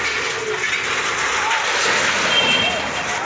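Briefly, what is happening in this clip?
Heavy demolition machinery running at work: a wheel loader's engine is driven hard as its bucket pushes into a building, in a steady loud din with people's voices mixed in.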